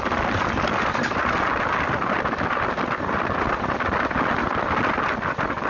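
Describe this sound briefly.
Steady rushing noise of a passenger train running at speed, heard from an open coach window: wheels on the rails and the wind of travel.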